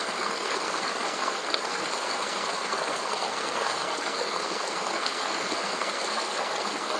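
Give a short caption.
A fast, shallow mountain stream rushing and splashing over rocks and boulders: a steady, even rush of water.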